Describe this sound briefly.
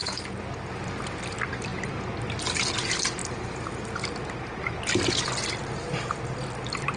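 Water being measured out and poured cup by cup: a plastic jug fills a small measuring cup, which is tipped into a cooker's inner pot of beef and tomato.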